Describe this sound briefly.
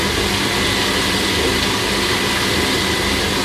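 Household washing machine running with a steady hum.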